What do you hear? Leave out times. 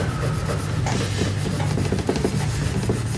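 Wax crayon scribbling on paper.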